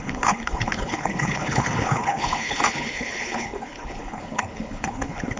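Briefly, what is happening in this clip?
Underwater sound on a scuba dive.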